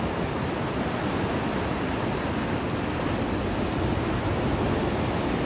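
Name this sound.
ocean waves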